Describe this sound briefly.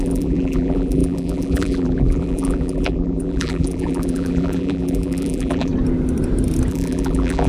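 Boat motor running at a steady, even-pitched hum, while a spinning reel's gears turn and click as a hooked fish is reeled in.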